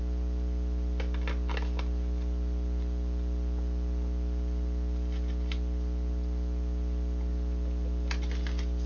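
A clear silicone skin pad being handled and its plastic film peeled: light crackling clicks in a few short clusters, about a second in, around five seconds in and again near the end. They sit over a steady low electrical hum.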